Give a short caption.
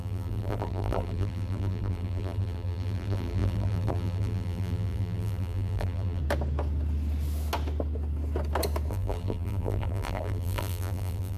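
Clicks and knocks of a plastic e-bike battery case and screwdriver being handled during reassembly.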